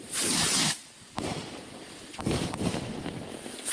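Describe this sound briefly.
Bottle rockets launching one after another from a rack, each a short hissing whoosh, with sharp pops between them.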